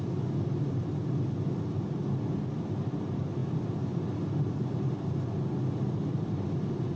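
Steady low rumble of road, tyre and wind noise inside the cabin of a 2013 Citroën C4 sedan cruising at highway speed of about 108 km/h.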